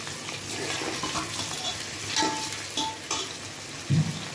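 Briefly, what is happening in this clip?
Boiled mutton pieces and onions sizzling in hot oil in a pressure cooker, stirred with a metal spoon.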